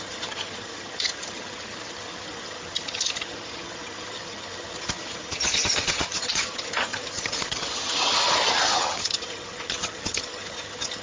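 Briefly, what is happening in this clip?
Hand tools and plastic engine covers clicking, tapping and rattling at intervals as the air cleaner housing is refitted to a Briggs & Stratton Intek engine.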